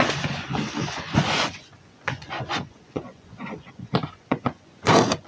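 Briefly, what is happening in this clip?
Scissors snipping and scraping at the packing tape on a cardboard box, with knocks and taps from the box being handled.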